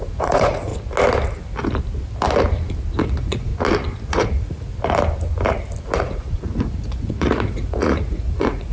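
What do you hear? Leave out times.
A hard, crunchy grey-green glazed block ('glaze tile') is bitten and chewed close to the microphone.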